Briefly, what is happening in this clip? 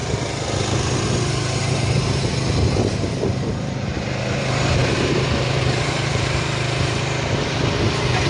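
The small engine of an AGROTK QH12 mini excavator running steadily, with a higher hiss coming and going in stretches as the hydraulics move the boom, arm and bucket.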